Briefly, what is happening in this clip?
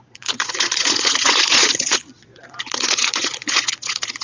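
A trading card pack's wrapper being torn and crinkled by hand in several goes.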